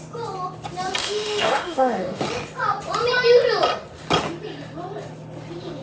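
Children's voices talking and squealing over a steady low hum, with one sharp knock about four seconds in.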